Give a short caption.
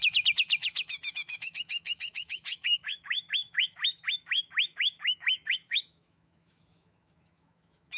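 Greater green leafbird (cucak ijo) singing.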